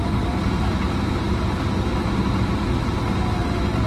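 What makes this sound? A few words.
siren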